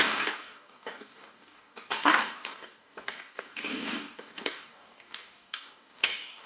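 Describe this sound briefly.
Heavy lug-soled leather boots stomping and grinding on the broken remains of a toy car, its plastic pieces crunching and cracking under the soles.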